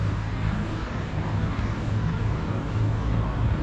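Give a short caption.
Road traffic.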